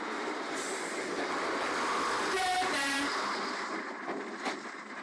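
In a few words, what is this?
diesel train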